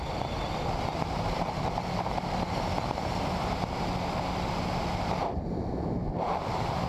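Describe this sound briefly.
Honda CBR600RR inline-four engine pulling the bike along.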